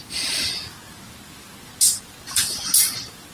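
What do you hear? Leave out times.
Scattered sharp slaps of hands striking and brushing against each other and the body while signing.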